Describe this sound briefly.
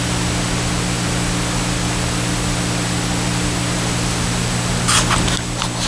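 Steady hiss with a low electrical hum: the camera's own recording noise in a quiet room.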